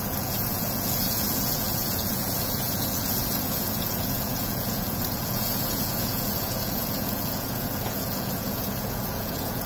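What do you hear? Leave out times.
Aubergine slices sizzling steadily as they shallow-fry in hot oil in a frying pan.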